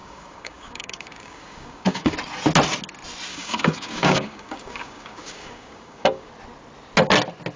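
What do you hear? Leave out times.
Irregular knocks, clunks and short scrapes of a wooden sewing-machine carrying cover being handled and shifted about, with light metallic rattles from its fittings.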